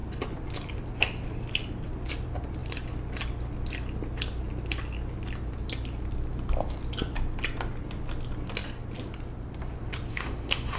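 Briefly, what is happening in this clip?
Close-miked chewing and biting: a person eating, with irregular moist and crisp clicks of the mouth and food.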